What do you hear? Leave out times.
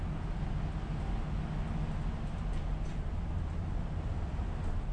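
Isuzu Erga city bus under way, heard from inside the driver's cab: steady low diesel engine and drivetrain rumble with the hiss of tyres on a rain-soaked road.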